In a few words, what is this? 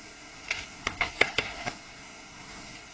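cat paw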